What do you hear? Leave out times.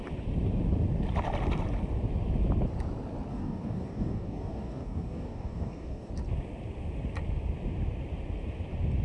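Wind buffeting the microphone over small waves washing through shallow water at a lagoon mouth, a steady low rumbling hiss.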